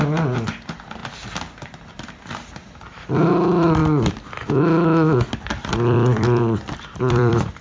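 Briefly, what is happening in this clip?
Miniature schnauzer play-growling in repeated short bouts while tugging at an empty cardboard ice-cream-bar box.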